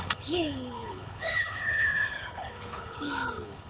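A young child's voice: short vocal sounds and, about one and a half seconds in, one long high-pitched call that falls slightly in pitch.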